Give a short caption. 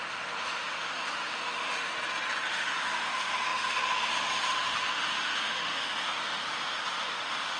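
1981 Hardinge HLVH toolroom lathe running.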